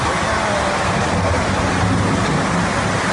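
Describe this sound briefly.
Steady loud rushing of water around a ride boat in a flume channel, an even hiss with no break.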